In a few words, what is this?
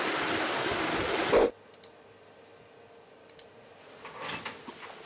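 ambience and clicks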